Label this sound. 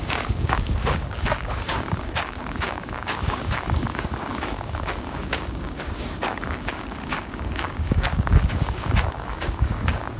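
footsteps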